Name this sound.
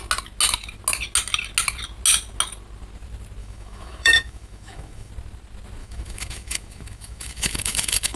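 spoon and jar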